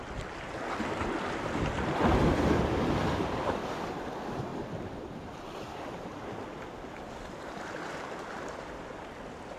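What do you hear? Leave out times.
Small sea waves washing in at the shore, with wind on the microphone.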